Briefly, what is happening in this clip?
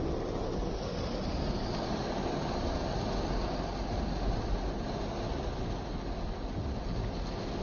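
Fast-flowing floodwater rushing across a flooded street in heavy rain: a loud, steady rushing noise.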